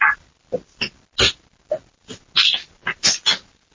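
About ten short rustles and clicks of handling noise, scattered unevenly, picked up by a courtroom microphone that cuts to silence between them.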